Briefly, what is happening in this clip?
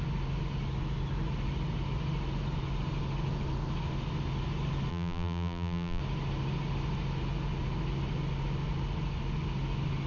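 Helicopter engine and rotor noise, a loud, steady drone with a strong low hum that does not change.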